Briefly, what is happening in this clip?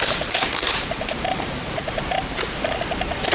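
Thin plastic screen-protector film and its packaging crinkling and crackling as they are handled and the backing is peeled off, in irregular bursts of sharp crackles with short pauses between.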